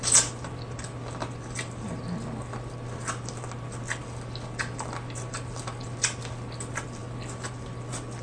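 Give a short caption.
Close-up eating sounds of biting into and chewing a sauce-coated corn on the cob: sharp, wet crunches and mouth clicks scattered all through.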